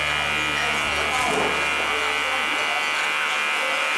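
Electric hair clippers buzzing steadily while shaving a head bald.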